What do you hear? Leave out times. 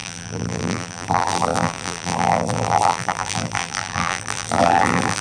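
A Black Mouth Cur and an Australian Shepherd puppy growling in play as they wrestle, in irregular bursts.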